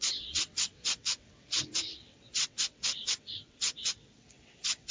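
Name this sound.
spray can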